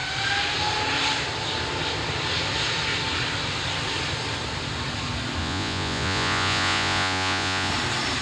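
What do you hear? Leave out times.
An Airbus A350-900's Rolls-Royce Trent XWB turbofans spooling up to takeoff thrust.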